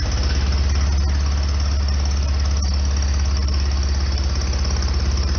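Allis-Chalmers WD45's four-cylinder engine running at a steady idle while it warms up, with the spark plug wires in the wrong firing order, so it is not running well.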